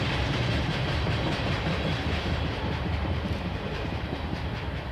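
Train rolling past, its railcar wheels clicking over the rail joints, the sound slowly fading as it moves away.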